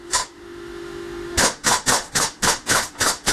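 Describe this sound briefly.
Custom K-CR 22 airsoft bullpup carbine, fed from KJW KC-02 gas magazines, firing semi-automatic: sharp single shots at irregular intervals.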